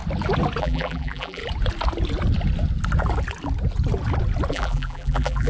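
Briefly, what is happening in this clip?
Kayak on the water under paddle, with irregular splashes and small knocks from the paddle over a steady low rumble.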